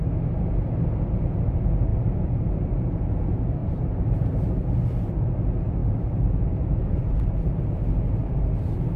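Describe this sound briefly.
Cabin noise of a 2018 Toyota 4Runner cruising at about 60 mph: a steady low rumble of road, tyre and engine noise, the tyres being BFGoodrich KO2 all-terrains.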